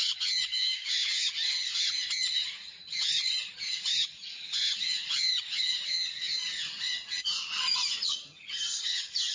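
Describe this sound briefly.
Many caged parrots, sun conures among them, squawking and screeching at once: a dense run of shrill, overlapping calls with only a few short lulls.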